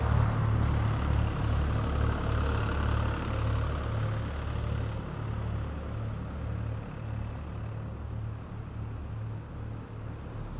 Soundscapes > Urban
Subject : A 4 channel recording in Rivesaltes at Pont Jacquet Date YMD : 2025 04 02 Location : Rivesaltes 66600 Pyrénées-Orientales, Occitanie, France. Hardware : Zoom H2N 4 channel mode (Beware, the channel 3/4 has the L/R from the recorders perspective even if facing "backwards") Weather : Grey Sky, Little to no wind. Processing : Trimmed and Normalized in Audacity. Notes : Microphone was facing West.